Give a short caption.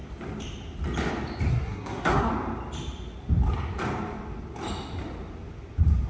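Squash rally on a glass court.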